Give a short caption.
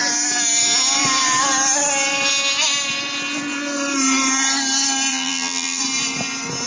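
Several nitro RC racing boats' small two-stroke glow engines running at high revs, their tones overlapping.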